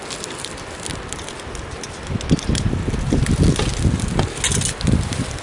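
Campfire crackling with scattered sharp snaps, while wind gusts rumble on the microphone from about halfway through.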